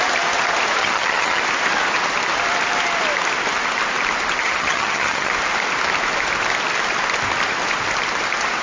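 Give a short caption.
Large concert-hall audience applauding steadily, starting just after the last note of the string ensemble dies away.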